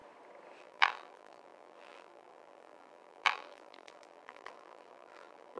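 Two sharp crunches about two and a half seconds apart as packed cornstarch is bitten straight from the box, followed by a few softer clicks.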